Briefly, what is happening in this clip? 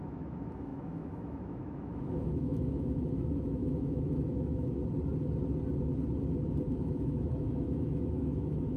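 Cabin noise of an Airbus A321neo in flight: a steady drone of engine and airflow noise with a constant hum underneath.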